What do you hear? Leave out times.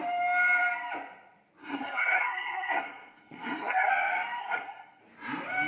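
Cattle mooing over and over.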